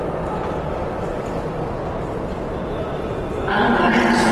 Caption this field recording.
the announcements in the great hall of Gare du Nord are difcult to understand because of the heavy echoing space. (Sony PCM D50, DPA4060)